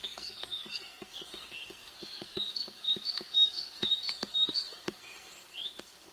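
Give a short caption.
A chorus of woodland songbirds singing in spring: many short chirps and trills over one high note repeated in quick, steady dots.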